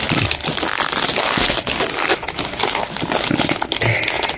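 Wrapper of a Reese's Pretzels Big Cup crinkling as it is worked open by hand, a quick irregular crackle.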